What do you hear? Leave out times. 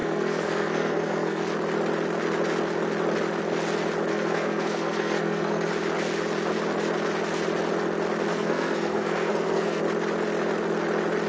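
Yamaha XTZ125's single-cylinder four-stroke engine running at a steady cruising speed, its pitch unchanging, over a steady rush of wind and road noise.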